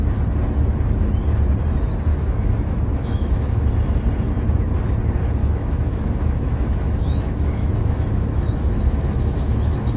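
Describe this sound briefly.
Scattered bird chirps and short calls over a steady low rumble.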